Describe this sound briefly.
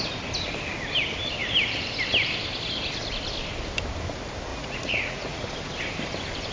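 Woodland songbirds chirping and trilling, with calls overlapping throughout.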